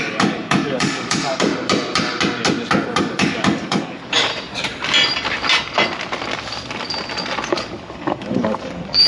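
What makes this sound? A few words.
hammer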